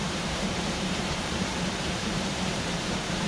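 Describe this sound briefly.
Waterfall rushing steadily, its tone shifting a few times.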